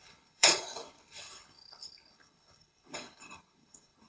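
A metal spoon clinking against an oyster shell on a glass plate while scooping out raw oyster: one sharp clink about half a second in, then a few softer knocks and scrapes.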